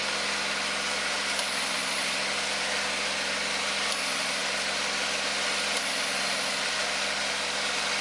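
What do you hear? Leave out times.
Kubota compact tractor's diesel engine running steadily under load as it pulls a ridger through the soil, a constant hum with no change in speed.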